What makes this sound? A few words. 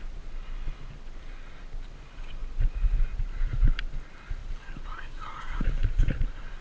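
fish splashing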